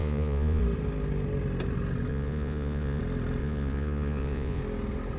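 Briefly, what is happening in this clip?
2021 Ski-Doo 850 Turbo's two-stroke engine running with the track turning for an alignment check.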